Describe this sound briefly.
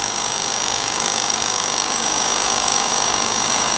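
Stainless steel sink laser welding machine running during a weld: a steady machine hum with hiss and a few constant tones.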